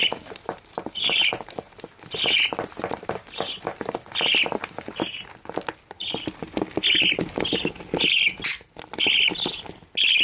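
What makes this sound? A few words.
budgerigar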